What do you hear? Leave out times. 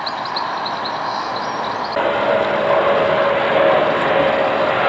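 Jet airliners passing overhead on approach: a steady, fairly distant jet noise.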